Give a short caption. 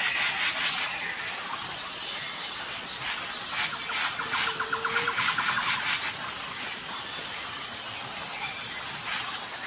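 Outdoor nature ambience of birds calling and insects chirring, with a steady pulsing high trill.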